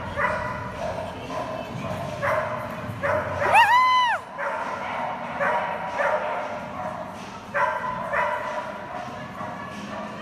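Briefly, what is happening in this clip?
A dog yipping and barking in quick, short calls that go on almost without a break.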